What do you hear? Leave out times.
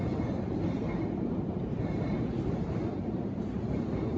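London Underground tube train running into the platform from the tunnel, its wheels rumbling and clattering over the rails with a thin squeal at times. The sound eases slowly as the train slows.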